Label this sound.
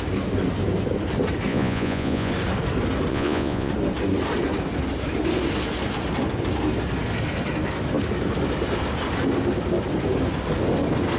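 freight train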